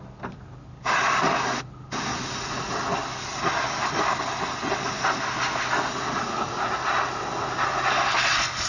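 Can of compressed air duster spraying in a long hiss, blowing debris off an engine whose intake manifold has been removed. The hiss starts about a second in, stops briefly, then runs on until near the end.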